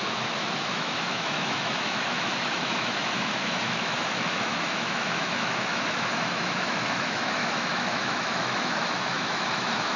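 Creek water running over small rock cascades, a steady rushing and splashing; the creek is flowing full after heavy rain.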